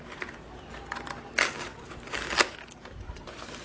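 Clear plastic clamshell takeout container handled and pried open by hand: scattered plastic crackles and a few sharp clicks.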